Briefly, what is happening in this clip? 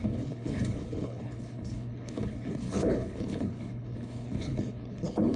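Knife cutting an apple into pieces.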